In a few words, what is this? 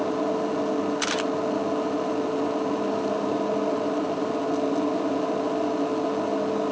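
hum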